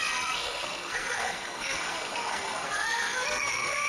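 Children's high-pitched voices shouting and calling out at play, with no clear words.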